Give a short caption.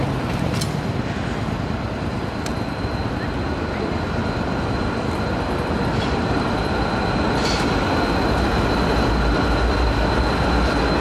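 Munich Siemens Avenio tram rolling through a track curve on grooved rails, with thin held squealing tones from the wheels over the running noise.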